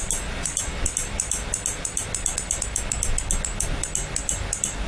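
Fast, uneven run of faint clicks at a computer, about seven a second, as the trading chart on screen is stepped forward.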